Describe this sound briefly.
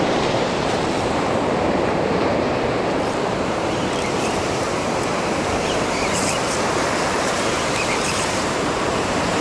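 Surf breaking and washing up over a rocky cobble beach: a steady rushing noise that swells a little as waves come in.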